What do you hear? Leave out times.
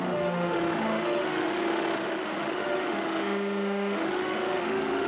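A 363 cubic inch small-block Ford stroker V8 with solid roller lifters and stack EFI running on an engine dyno, heard outside through the dyno cell's tall exhaust stacks, its pitch stepping up and down as it is revved.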